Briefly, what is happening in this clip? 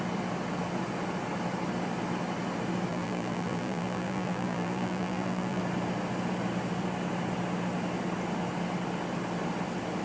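Cessna 172's piston engine and propeller droning steadily, heard inside the cockpit during a night approach.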